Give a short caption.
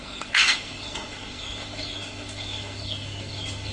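Metal spatula clanking against an aluminium wok.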